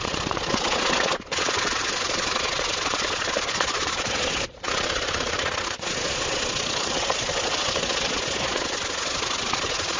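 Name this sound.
sandpaper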